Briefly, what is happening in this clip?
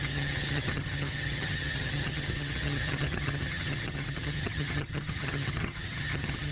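Electric sidecar motorcycle running at speed, heard from a camera mounted on it: loud wind rush on the microphone with a steady motor whine.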